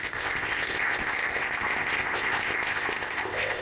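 Audience applauding: many hands clapping in a dense, steady spatter.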